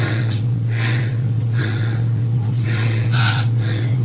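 A man breathing hard in and out, about one breath a second, catching his breath mid-workout. A steady low hum runs underneath.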